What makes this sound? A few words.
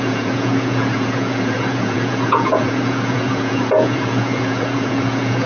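boring mill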